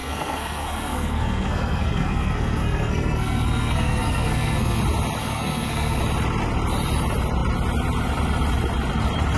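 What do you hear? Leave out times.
Infront YFE20 mini excavator running, its engine note rising and easing as the hydraulics move the boom and arm.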